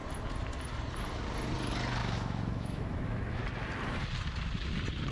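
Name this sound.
bicycle ride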